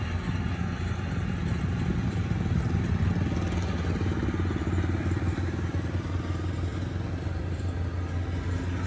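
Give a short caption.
Yanmar rice combine harvester's diesel engine running steadily while it cuts, a constant low drone that grows gradually louder as the machine comes closer.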